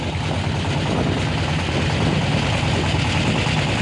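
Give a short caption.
Engine of a small river boat running steadily under way, a fast even chugging with a steady hiss of water and wind over it.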